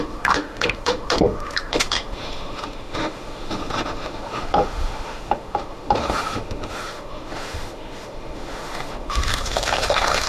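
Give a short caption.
Grated coconut squeezed by hand in water in a clay bowl, the coconut milk squishing and dripping.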